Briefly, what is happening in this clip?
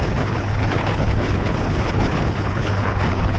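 Wind buffeting the microphone of a camera mounted on a chopper motorcycle riding at road speed, with the bike's engine running steadily underneath.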